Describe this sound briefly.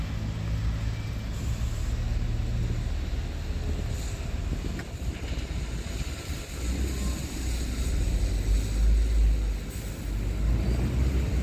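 Road traffic on a wet city street: car engines and tyres on wet asphalt over a deep, uneven low rumble.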